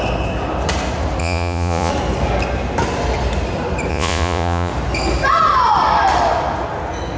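Badminton play in a large sports hall: several sharp taps of rackets striking a shuttlecock and shoes on the court, over a murmur of echoing voices, with a louder falling cry about five and a half seconds in.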